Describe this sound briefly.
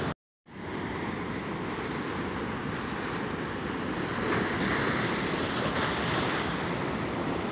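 Ocean surf breaking over rocks.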